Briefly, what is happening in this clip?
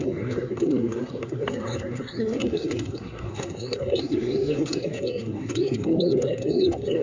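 Domestic pigeons cooing almost without a break, a low wavering coo.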